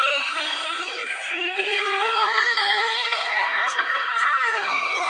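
Crowd of schoolchildren cheering and shouting, many high voices at once.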